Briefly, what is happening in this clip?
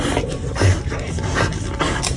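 A husky chewing roasted chicken, with crisp crunches and sharp clicks of its teeth at an uneven pace.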